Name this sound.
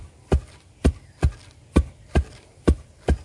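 mortar and pestle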